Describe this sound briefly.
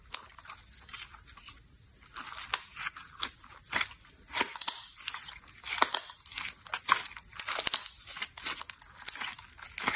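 Slime being kneaded and squeezed by hand, giving sharp, irregular clicks and pops as air pockets burst.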